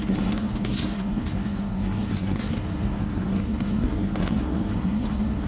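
Steady low hum with faint scattered crackles and light clicks, densest in the first half and once more about four seconds in.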